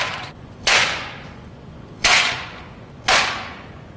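Sheets of cooled lemon-drop hard candy, a sugar glass, dropped one after another onto a metal sheet pan: four sharp clatters with a ringing tail each, the candy shattering along its webbing into loose drops.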